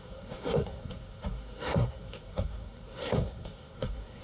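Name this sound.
knocks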